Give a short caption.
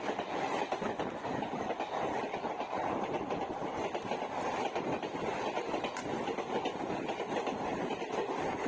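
An express train hauled by a WAP-4 electric locomotive passing close at speed.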